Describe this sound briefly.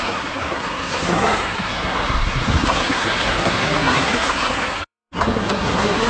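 Sea waves washing onto a beach, the surf swelling and ebbing.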